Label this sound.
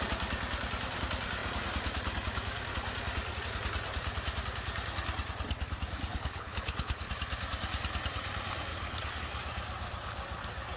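farm truck engine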